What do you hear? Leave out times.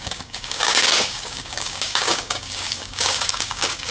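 Bubble wrap and a clear plastic sleeve crinkling and rustling as a phone is unwrapped by hand.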